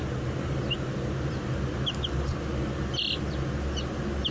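Two-week-old chicks peeping: a handful of short high peeps, some in quick pairs, over a low steady hum.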